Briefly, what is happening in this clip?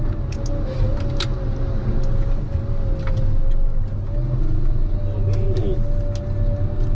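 Ponsse Scorpion King forest harvester running steadily from inside the cab, a low engine drone with a thin steady whine, while the H7 harvester head feeds and cuts stems. Occasional short knocks and clicks come from the head working the wood.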